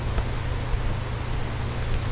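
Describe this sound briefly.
Scattered light clicks and scratches of a knife being worked around a flexible cable to cut through its outer sheath.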